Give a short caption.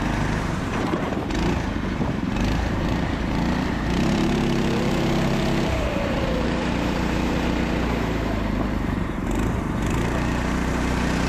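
Harbor Freight Predator 6.5 hp, 212cc single-cylinder four-stroke engine driving a homemade track sled.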